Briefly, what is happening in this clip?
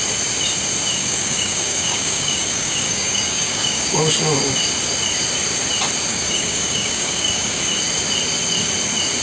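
Crickets and other night insects chirping steadily.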